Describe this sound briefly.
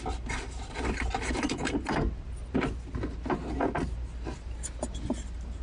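Clicks, scrapes and rubbing of a car's cigarette lighter socket, a metal sleeve in a plastic housing, being worked out of the plastic console panel and handled.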